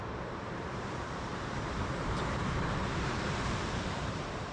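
Ocean surf washing on a sandy beach, one wave swelling up about one and a half seconds in and easing off near the end.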